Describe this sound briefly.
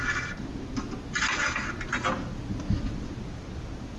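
Paintbrush scratching on watercolour paper.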